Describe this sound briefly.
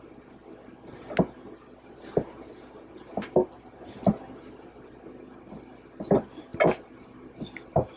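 Hands scooping, folding and pressing chicken in a glass bowl of seasoned flour: soft rustling of the flour, with about ten short sharp knocks against the bowl at irregular intervals.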